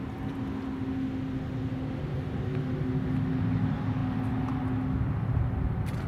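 An engine running steadily, its hum drifting in pitch, with a couple of light clicks near the end.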